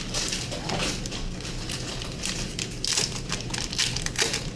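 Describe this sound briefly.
Foil Pokémon booster-pack wrapper being torn open and crinkled by hand, an irregular run of crackles with a few sharp snaps.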